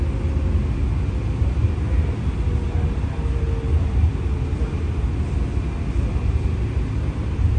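Ride noise inside a CityLYNX Gold Line streetcar under way: a steady low rumble from the running gear, with faint drawn-out whining tones that drift slightly in pitch.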